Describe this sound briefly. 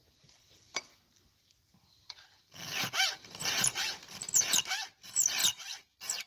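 Flat file rasping across a saw chain's depth gauges through a filing guide plate.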